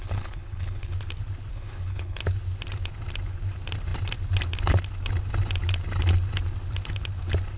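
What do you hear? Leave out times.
Pickup truck driving, heard from its open cargo bed: a steady low rumble of engine and road, with frequent sharp knocks and rattles.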